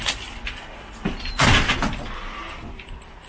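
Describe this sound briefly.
Rooftop access door.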